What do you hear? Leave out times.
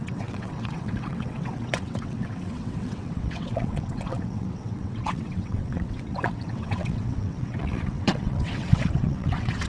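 Hands groping and sloshing in shallow muddy water, with small splashes and drips scattered irregularly over a steady low rumble.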